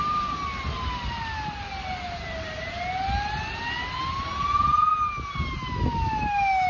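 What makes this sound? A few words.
siren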